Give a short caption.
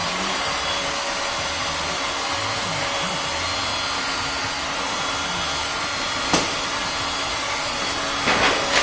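Steady blowing hiss of an electric heat gun running, with a faint steady hum.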